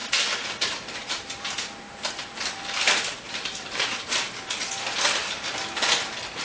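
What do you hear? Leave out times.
Brownie-mix packaging being opened and handled at a kitchen counter.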